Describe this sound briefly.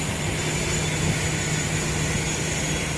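Steady aircraft engine noise: a constant drone with a low hum and a thin high whine, unchanging in pitch.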